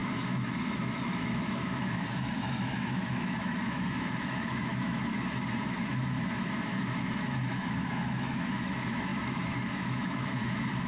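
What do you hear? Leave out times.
Hand-held brass gas torch burning steadily with a rushing flame noise.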